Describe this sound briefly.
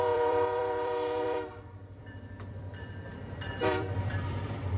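Canadian Pacific diesel locomotives approaching and passing, their multi-note air horn sounding a series of blasts.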